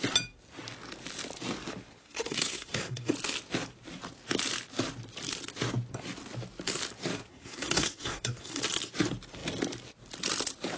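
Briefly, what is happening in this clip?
Hands squeezing, kneading and pressing thick slime, giving a continuous run of short crackly, crinkly squishes.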